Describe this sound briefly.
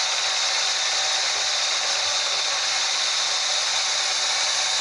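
Sawmill band saw blade cutting lengthwise through a log, a loud, even hiss with a steady high whine that holds without a break.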